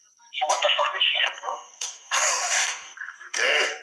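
Speech only: voices talking over a live-stream call, starting about half a second in after a brief near silence.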